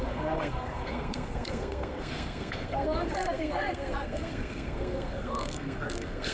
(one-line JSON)
{"title": "Empress Market, Karachi, Pakistan - Walkthrough of Empress Market", "date": "2015-10-13 18:23:00", "description": "Circular walk through of Empress Market as part of a tour. Recording starts from the middle and ends in the street outside.\nRecorded using OKM Binaurals", "latitude": "24.86", "longitude": "67.03", "altitude": "14", "timezone": "Asia/Karachi"}